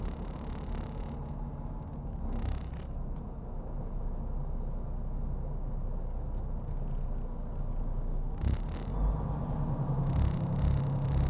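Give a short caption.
Semi-truck's diesel engine running, heard inside the cab as the truck creeps along at low speed.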